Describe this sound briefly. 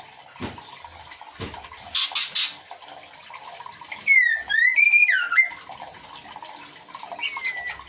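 White-rumped shama (murai batu) calling.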